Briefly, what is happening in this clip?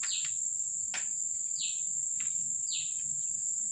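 A steady, high-pitched insect drone.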